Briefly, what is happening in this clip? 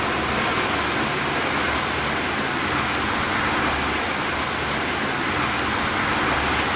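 Wind and rushing sea water around a sailboat under way at sea, a steady rush with low rumble beneath.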